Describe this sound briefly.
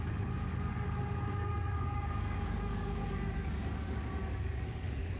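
Freight trains rolling past on adjacent tracks, loaded coal hoppers and double-stack intermodal cars: a steady wheel rumble with rhythmic clicking of wheels over the rail joints and a faint steady squeal.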